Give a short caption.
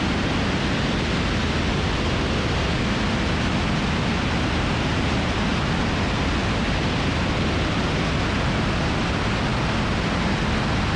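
Steady, loud rush of airflow over a camera mounted on an aircraft's wing in flight, an unbroken roar heaviest in the low end.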